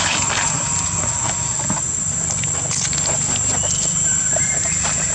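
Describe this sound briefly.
Steady high-pitched insect drone.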